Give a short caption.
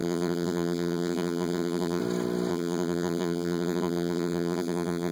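Aquarium pump running with a steady electrical hum.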